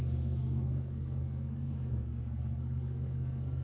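Steady low drone of a car's engine and running gear heard inside the cabin, easing slightly about a second in.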